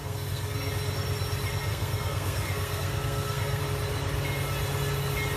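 CSX coal train's diesel locomotives passing close by, their engines running with a steady low rumble, with faint brief squeals from the wheels now and then.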